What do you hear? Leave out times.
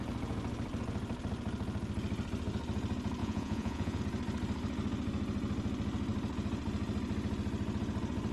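Yamaha WR155R's single-cylinder four-stroke engine running through a Radamel slip-on exhaust with its dB killer fitted. It idles steadily.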